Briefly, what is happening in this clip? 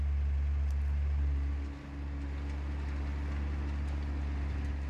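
New Holland tractor's diesel engine working steadily under load while pulling a plough, getting gradually louder as it nears.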